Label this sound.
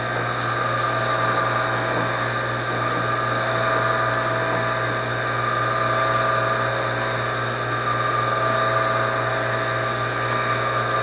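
electric motor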